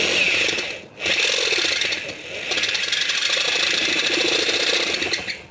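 Electric drill running an HSS step drill bit, cutting into thin sheet metal to enlarge an existing hole. It stops briefly about half a second in, starts again, and cuts off near the end.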